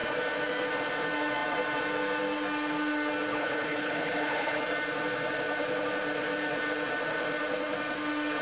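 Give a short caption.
CNC router's high-speed spindle running steadily with a whine of several held tones over a rushing hiss as its V-bit carves into the plaque.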